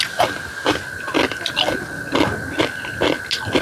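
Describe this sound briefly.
Close-miked eating.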